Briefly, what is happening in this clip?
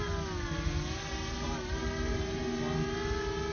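Eachine V-Tail 210 FPV racing quadcopter's brushless motors and propellers whining in flight.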